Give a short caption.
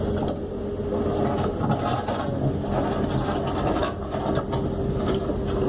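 Komatsu WB93R backhoe loader's diesel engine running steadily under a constant whine, as its bucket works in a muddy canal.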